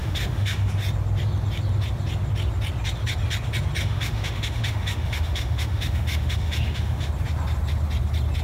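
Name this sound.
dog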